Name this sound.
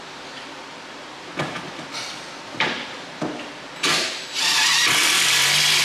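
impact driver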